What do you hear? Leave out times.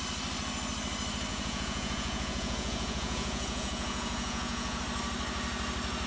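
Small sawmill running steadily, its engine giving a constant low drone with a fast regular beat under a hiss, as a teak log is fed on the carriage.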